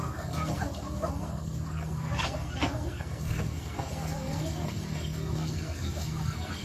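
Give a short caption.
Puppies whimpering and yipping among clucking chickens.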